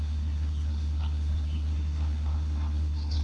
two crows flaying around, looking for their way. the buzz is coming form a big municipal garbage disposal facility.